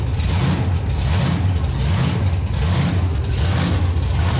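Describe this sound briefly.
Monster truck's engine firing up at once and running loud and steady.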